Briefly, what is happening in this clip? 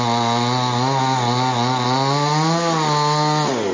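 Chainsaw engine revving up and cutting into a log.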